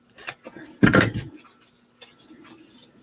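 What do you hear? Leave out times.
Cardstock being handled and pressed together by hand on a craft mat.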